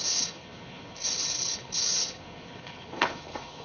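Small hobby servo motor giving short, faint, high-pitched whirring bursts as its arm follows a potentiometer knob being turned by hand: one burst at the start and two more a second or so later. A light knock follows about three seconds in.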